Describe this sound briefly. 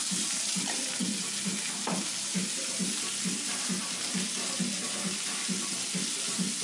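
Shrimp sizzling in a hot frying pan over a gas burner: a steady hiss.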